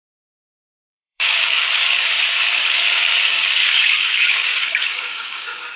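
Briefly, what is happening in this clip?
Garlic, shallots and bagoong sizzling in hot oil as they are sautéed in a wok, with a few sharp clicks of a spatula against the pan.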